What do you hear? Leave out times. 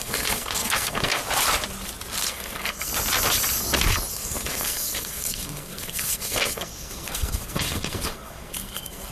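Sheets of drawing paper rustling and flapping as a stack of drawings is handled and leafed through close to the microphone, in a run of quick crackles.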